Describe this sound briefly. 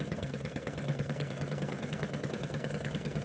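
Model flame-eater (flame-licker) engine in a Lanz Bulldog tractor model, running steadily and belt-driving a model oil-field pump jack and a small generator.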